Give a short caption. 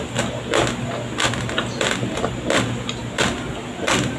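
Dry raw white rice crunching between the teeth, close to the microphone.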